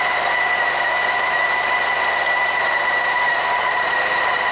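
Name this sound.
motorcycle engine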